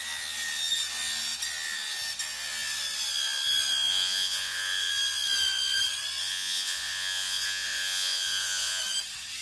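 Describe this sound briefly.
Handheld circular saw cutting through a black plastic honeycomb deck grate.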